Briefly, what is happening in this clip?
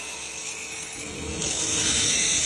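Electric woodworking power tool motor running with a steady high whine.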